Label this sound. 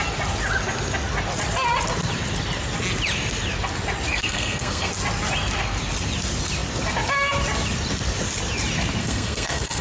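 duck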